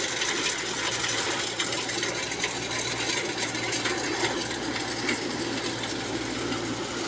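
Kubota DC105X combine harvester running while it cuts rice: its diesel engine, fitted with a modified loud exhaust, runs steadily under a dense clatter of the cutting and threshing machinery.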